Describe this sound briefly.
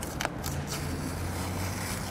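Masking tape being handled and peeled off a vehicle's door pillar: faint scattered crackles and ticks over a low steady hum.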